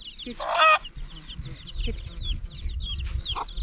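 Farm fowl calling: many short, falling high chirps throughout, and one loud, harsh call lasting about half a second just before the one-second mark.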